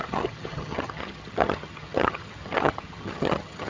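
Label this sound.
footsteps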